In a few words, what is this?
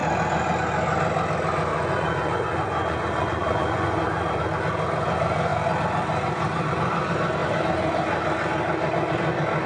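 diesel locomotive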